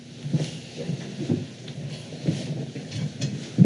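A room of people sitting back down: chairs shifting and knocking amid rustling and shuffling, with scattered short thumps and one louder thump near the end.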